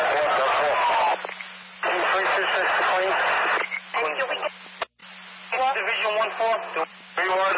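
Fire-department dispatch radio traffic heard over a scanner. The first half is loud, noisy and largely unintelligible; clearer radio voices come in from about six seconds. A steady low hum runs underneath.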